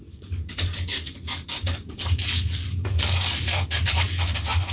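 Irregular scraping and rubbing handling noises with scattered clicks, growing denser and louder about halfway through, over a steady low electrical hum.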